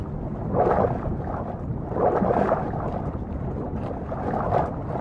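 Rushing, bubbling water churned up as a diving bird plunges and swims underwater, swelling in three surges, about half a second in, near the middle and near the end.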